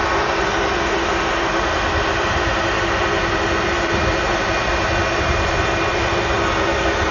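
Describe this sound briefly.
Sharp LMV-50 vertical milling machine running with its spindle at speed: a steady motor and spindle hum made of several constant tones.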